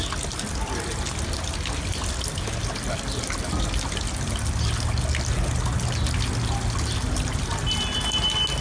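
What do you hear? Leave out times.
Water pouring in a steady stream from the mouth spout of a carved stone mask fountain and splashing into its shell-shaped stone basin.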